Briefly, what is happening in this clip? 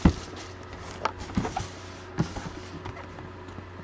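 Cardboard collectible boxes handled, moved and set down.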